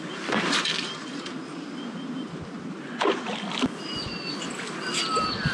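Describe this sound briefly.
Birds chirping over a quiet riverside background.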